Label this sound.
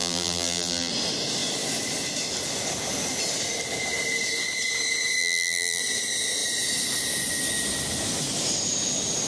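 freight train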